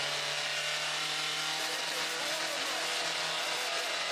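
Rally car engine running hard at a nearly steady pitch, over a loud hiss of road noise.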